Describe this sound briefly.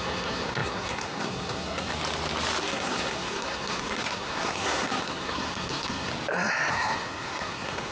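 Greenhouse ventilation fans running with a steady hum, under scattered light clicks and rustling.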